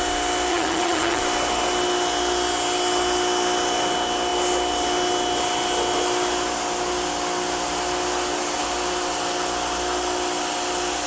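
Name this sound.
pressure washer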